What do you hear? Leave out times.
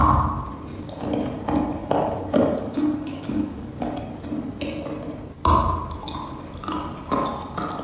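Chalk being bitten and chewed, crunching close to the mouth. Four louder bites.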